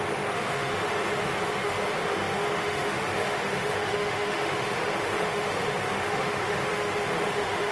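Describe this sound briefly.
A steady machine hum with a few held tones under a hiss, unchanging throughout: the background noise of the kitchen, like a running fan or appliance.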